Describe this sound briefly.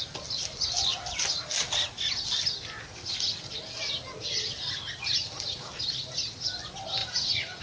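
Small birds chirping faintly and continually, a quick run of short high chirps.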